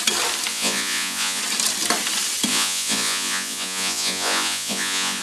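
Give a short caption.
Clams in their shells sizzling as they are stir-fried in a wok, a steady loud hiss with the metal spatula scraping the pan and the shells clattering in many irregular clicks.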